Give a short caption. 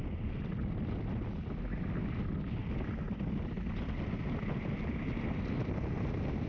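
Wind from the hang glider's airspeed rushing over a glider-mounted camera's microphone in flight: a steady, loud rushing noise, mostly low.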